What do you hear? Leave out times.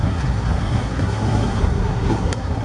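A World Class Fireworks Paparazzi ground fountain burning.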